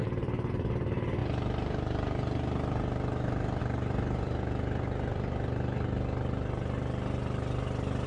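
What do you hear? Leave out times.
Engine of a small motorized outrigger boat (bangka) running steadily under way, with water rushing along the hull. The sound shifts abruptly a couple of times along the way.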